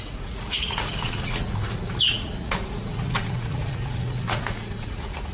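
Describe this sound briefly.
Pet budgerigars giving a few short high chirps, two of them sweeping in pitch, with scattered sharp clicks, over a low steady hum.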